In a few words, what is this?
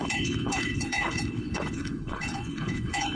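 cowbell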